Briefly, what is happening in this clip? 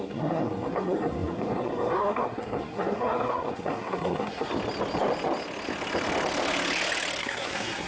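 Renault Kangoo van driving slowly across an old iron truss bridge, its engine running under a steady clatter and rattle of knocks from the bridge deck.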